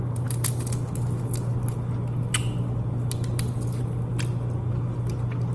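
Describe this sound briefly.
Head-on shrimp being peeled and eaten close to the microphone: scattered sharp crackles and clicks of shell with wet squishing, over a steady low hum.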